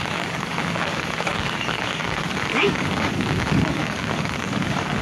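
Steady rain falling, with many distinct drop hits close by. A brief louder sound stands out just under three seconds in.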